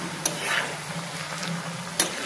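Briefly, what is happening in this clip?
Banana slices deep-frying in coconut oil in a kadai: a steady sizzle of bubbling oil. About five sharp metal clinks come through it as a slotted frying spoon stirs the chips and knocks against the pan.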